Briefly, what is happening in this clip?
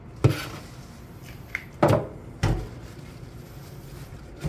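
Kitchen knife chopping lettuce and perilla leaves on a plastic cutting board.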